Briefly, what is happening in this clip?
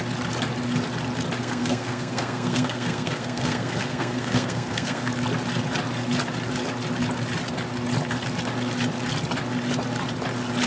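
Magic Chef 20-pound washer agitating during its wash phase: a steady motor hum under churning water, with many small clicks.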